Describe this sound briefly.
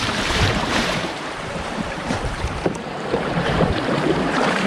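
Double-bladed kayak paddle strokes.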